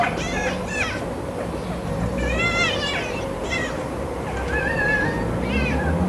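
Red fox whining and squealing while rolling on its back in the sun: a run of about five short, high, wavering calls, the longest about two seconds in.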